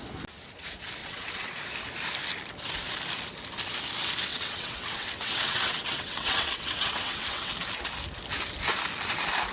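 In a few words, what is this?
aluminium foil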